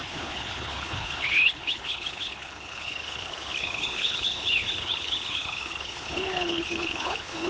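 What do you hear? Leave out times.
Runs of rapid, high chirping trills, repeated again and again, over the steady rush of a small waterfall.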